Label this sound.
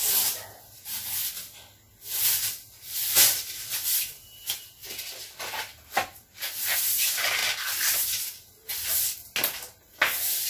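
broom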